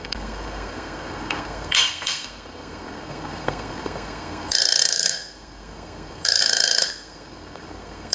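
A homemade EMP device, a converted taser whose spark gap sits in series with a copper pulse coil, fired in three short bursts of rapid buzzing sparks, each about half a second long. Before the bursts come a few sharp clicks from the device being handled.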